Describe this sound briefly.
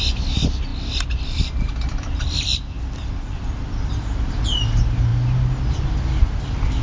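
Boat-tailed grackles calling: long runs of rapid, harsh clicking notes, with a few short upslurred whistles in between. A steady low rumble runs underneath.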